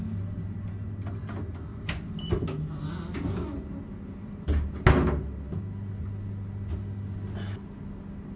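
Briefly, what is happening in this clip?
Several knocks and clicks of a person handling things and shutting cupboards or doors in a small room, over a steady low hum.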